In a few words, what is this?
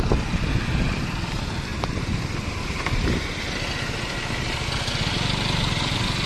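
motorcycle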